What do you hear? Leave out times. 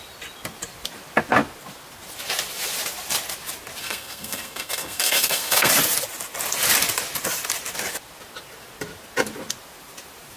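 Thin split-bamboo strips clicking, tapping and rustling as they are woven by hand through a bamboo frame. There are many separate sharp clicks.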